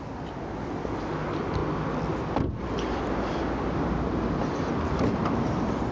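A car door being shut on a Hyundai i30: one sharp knock about two and a half seconds in, then a lighter click about five seconds in, over steady outdoor background noise.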